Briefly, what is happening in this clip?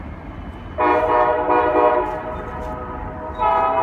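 Diesel freight locomotive's multi-chime air horn sounding several blasts.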